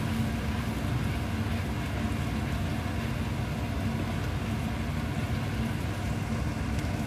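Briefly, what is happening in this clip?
Steady hiss of sambal frying in a pan.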